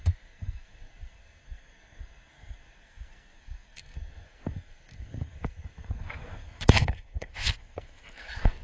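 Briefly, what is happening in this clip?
Hands handling fishing tackle close to the microphone.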